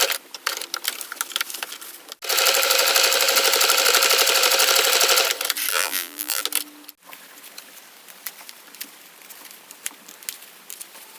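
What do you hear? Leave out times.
Domestic electric sewing machine stitching fabric.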